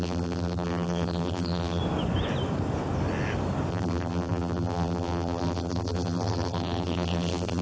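Ducks quacking on a river, with small birds chirping and a quick trill about five seconds in, over a steady low hum.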